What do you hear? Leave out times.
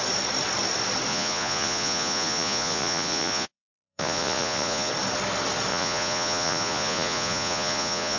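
Lockheed C-130 Hercules turboprop engines running with the propellers turning.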